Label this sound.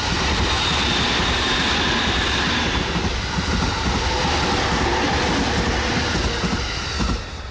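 train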